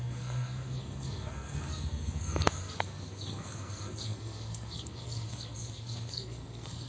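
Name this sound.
birds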